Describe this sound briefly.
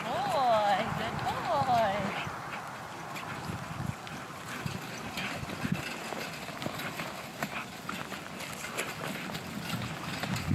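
A miniature horse's hooves clopping on dry ground as it pulls a light cart.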